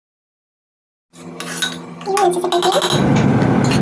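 Silence for over a second, then a quick run of light clicks and clinks from a spoon against the bowl while curd is whisked, followed by a low steady background hum.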